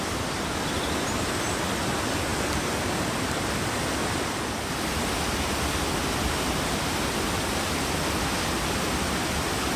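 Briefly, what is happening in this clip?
Whitewater creek rushing over boulders: a steady, even rush of water.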